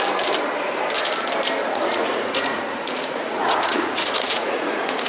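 Rubik's Cube turned fast in one hand: its plastic layers click in rapid runs with short pauses between them.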